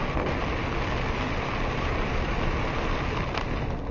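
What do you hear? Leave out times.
Inside a moving bus in heavy rain: rain hissing on the bus over the low rumble of the engine and tyres on the wet road.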